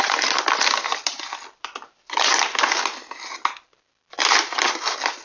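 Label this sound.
plastic bag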